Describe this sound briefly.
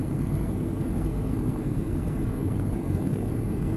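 Cabin noise of a jet airliner descending on approach to land: a steady, low drone of engines and airflow that holds even throughout.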